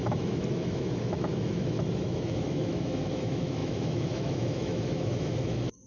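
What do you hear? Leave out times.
Automatic car wash brushes and spray scrubbing over a pickup's windshield, a steady rumble heard from inside the cab.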